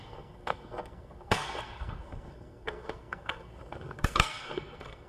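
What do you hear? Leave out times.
Red-handled aviation snips cutting thin aluminium sheet: irregular sharp clicks and snips as the jaws close.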